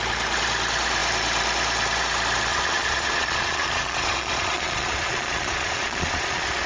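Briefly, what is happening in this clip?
Toyota Mark X 130-series 250G's 2.5-litre V6 idling steadily, heard up close in the open engine bay; the engine is still cold at −3 °C.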